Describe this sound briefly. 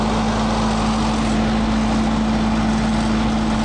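Tractor engine running at a steady speed, with an even hum that does not change.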